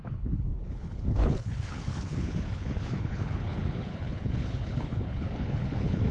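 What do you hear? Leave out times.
Strong wind buffeting the microphone of a kitesurfer's camera while riding at speed, over the rushing hiss of water and spray off the board.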